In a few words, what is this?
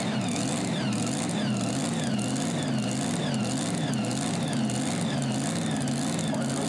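tractor engine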